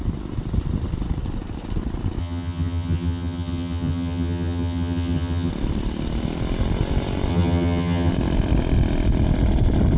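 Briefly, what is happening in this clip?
Twin Laser 120 four-stroke glow engines of a large radio-controlled P-38 Lightning model running as it taxis on grass.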